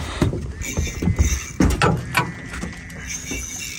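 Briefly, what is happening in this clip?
Knocks and clatter on a boat as an arrowed fish is hauled in on a bowfishing line.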